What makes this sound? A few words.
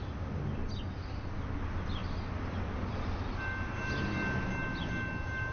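train horn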